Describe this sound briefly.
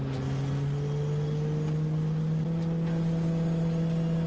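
Engine of a cherry-harvesting machine running steadily.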